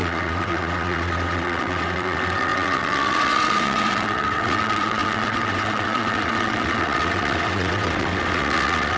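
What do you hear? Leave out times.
Suzuki Hayabusa 1300 inline-four motorcycle engine with an Akrapovic exhaust, powering a race car at speed on track. It is loud throughout, its revs falling under braking and climbing again through the gears several times.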